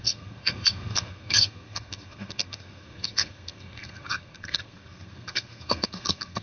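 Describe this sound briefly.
Metal spoon clicking and scraping against a bowl while stirring flour and egg into a batter, in irregular, uneven taps.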